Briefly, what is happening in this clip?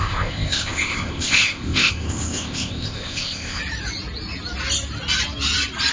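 Caged birds at market stalls chirping and squealing in scattered short, sharp high calls.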